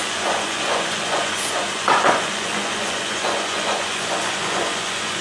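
Wooden honey frames knocking sharply twice against the wooden hive box as a frame is levered out and lifted, about two seconds in. A steady hiss with a soft pulse two or three times a second runs underneath.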